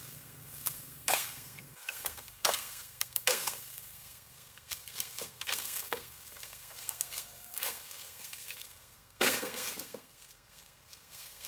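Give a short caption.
Machete blade chopping into green bamboo.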